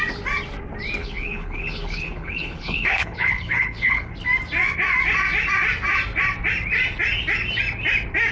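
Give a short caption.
Young ducks peeping continuously in a rapid string of short rising cheeps.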